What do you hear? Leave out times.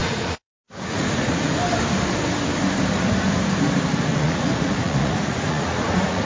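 Steady din of a busy indoor play hall: echoing background chatter and children's voices over a constant wash of noise.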